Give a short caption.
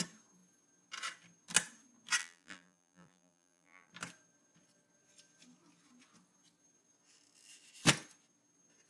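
Irregular clicks, taps and plastic snaps as a screwdriver and fingers pry at an opened ASUS CD-ROM drive's plastic frame and metal chassis.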